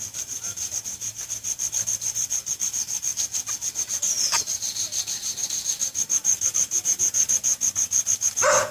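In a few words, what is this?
insects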